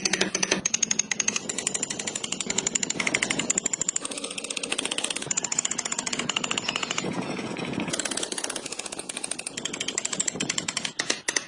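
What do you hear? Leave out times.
Wood being worked with carving tools.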